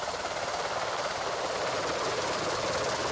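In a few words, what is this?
helicopter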